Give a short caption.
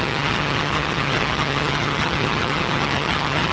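Steady rush of churning water below a dam whose turbine is running hard.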